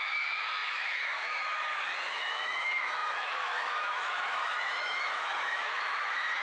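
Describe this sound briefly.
A crowd screaming and cheering without let-up, a dense wall of many high-pitched voices.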